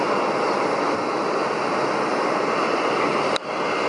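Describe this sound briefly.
Steady jet aircraft engine noise with a faint, even turbine whine, broken by a few short sudden dips.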